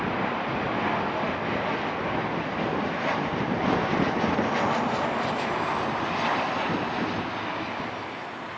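Boeing 737-800 jet airliner's two CFM56-7B turbofan engines at approach power as it passes on final approach: a steady roar, loudest about three and a half seconds in and fading over the last few seconds, with a faint high whine that falls in pitch as the jet goes by.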